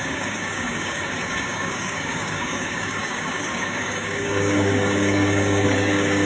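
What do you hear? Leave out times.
Indesit IWC71352 front-loading washing machine running with a load of towels: a steady rush of water.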